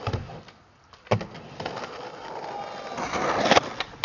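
Skateboard: a low thump, then a sharp knock of the board about a second later, then wheels rolling that grows louder and rougher as the board rides up a textured concrete wall in a wallride; two sharp clacks near the end.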